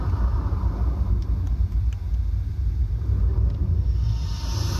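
A loud, deep, steady rumble from the water-dance fountain show. Near the end a hiss swells up, in time with the jets spraying.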